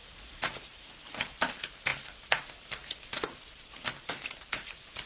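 A deck of oracle cards being shuffled by hand: a string of irregular soft card slaps and clicks, about two a second.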